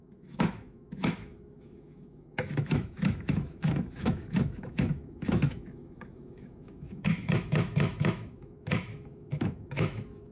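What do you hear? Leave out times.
Chef's knife chopping garlic cloves on a cutting board.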